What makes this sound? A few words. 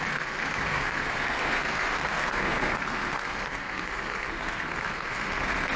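audience applause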